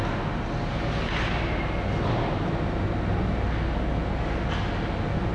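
Ice hockey arena ambience during play: a steady low rumble with a few faint, short, sharper sounds from the rink.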